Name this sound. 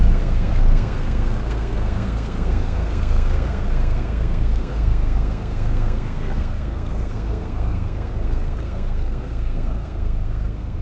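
water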